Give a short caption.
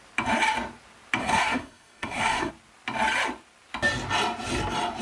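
Metal file rasping across a welded steel bracket, dressing down lumpy weld spatter.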